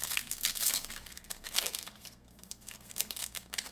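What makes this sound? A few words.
card pack wrapper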